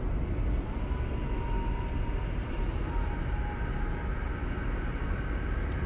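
Steady road and wind noise inside a Toyota Yaris cabin at highway speed, heavy in the low rumble, with a faint steady whistle coming in about half a second in.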